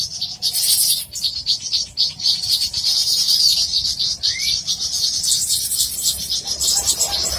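Recorded bird-lure call track: dense, rapid high-pitched chirping and twittering of small birds, with a short rising whistle about halfway through.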